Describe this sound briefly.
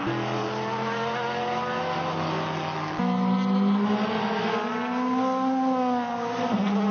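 Racing car engines running hard on a circuit, their pitch rising and falling as cars accelerate and pass. The sound jumps abruptly several times as one car's engine gives way to another's.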